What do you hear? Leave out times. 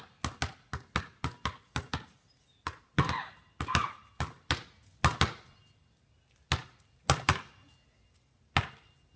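Basketball bouncing on a concrete driveway.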